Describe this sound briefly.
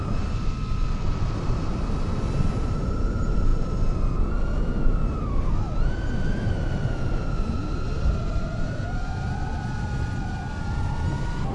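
FPV quadcopter's brushless motors whining, the pitch swooping up and down as the throttle changes, with sudden jumps where the flight clips are cut together.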